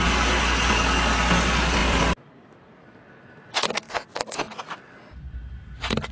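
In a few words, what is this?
car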